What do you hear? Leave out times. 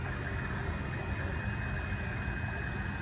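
Steady hum of street traffic, with the engines of cars and motorbikes running and idling close by.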